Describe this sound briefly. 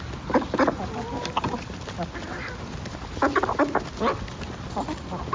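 A flock of chickens, hens and roosters, clucking with many short, overlapping calls as they feed.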